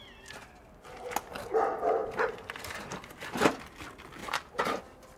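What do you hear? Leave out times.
A wheelbarrow loaded with firewood pushed over a stony yard, its wheel and load rattling.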